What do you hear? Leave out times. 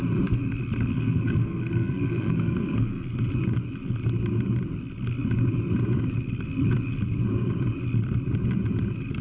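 Steady rumble of a mountain bike rolling fast over a dirt singletrack, with wind on the microphone and scattered small knocks and rattles from the trail.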